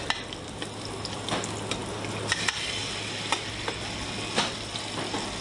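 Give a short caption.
Food frying and sizzling in a pan in a restaurant kitchen, with scattered clicks and scrapes of a metal spoon against the aluminium sauté pan, over a steady low hum.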